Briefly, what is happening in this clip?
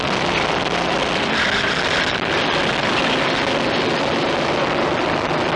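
A racing kart at speed heard from onboard: a steady rush of wind and road noise over the microphone, with the engine note faintly rising and falling as the kart goes through the corners.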